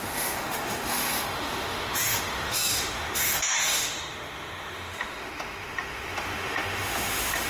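Three short hisses, the last the loudest, then a steady light ticking about two and a half times a second.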